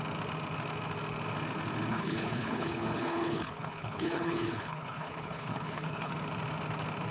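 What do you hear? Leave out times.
Milling machine spindle running steadily while a twist drill bores through a steel plate in about six separate pecks, each a burst of high scraping cutting noise.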